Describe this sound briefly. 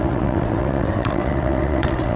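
A basketball bouncing on a hard outdoor court.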